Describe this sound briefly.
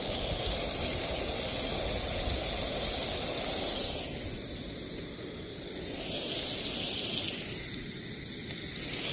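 Butter hissing in a small pan on a camp stove.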